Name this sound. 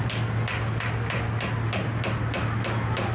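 tapping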